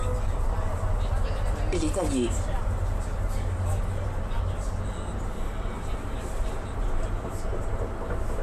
Agn s at work Les Taillés RadioFreeRobots